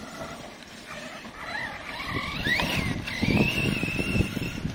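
Brushless electric RC car motor whining, rising in pitch as the car accelerates hard about one and a half seconds in, then holding a steady high whine at speed. A rough rushing noise builds beneath it.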